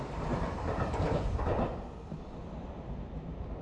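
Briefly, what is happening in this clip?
Seibu Shinjuku Line electric commuter train pulling out and accelerating: a motor whine climbs steadily in pitch over wheel-on-rail noise. It grows louder.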